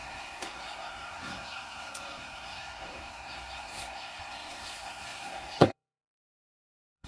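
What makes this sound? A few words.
electrical buzz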